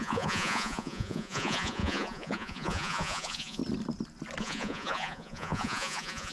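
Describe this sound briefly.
Oars of an inflatable rowboat dipping and pulling through the water in repeated strokes, with splashes and sharp knocks. The boat is being rowed against the pull of a stretched rubber fishing line under heavy tension.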